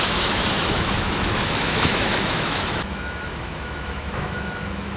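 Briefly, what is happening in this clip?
Wind buffeting the microphone over surf.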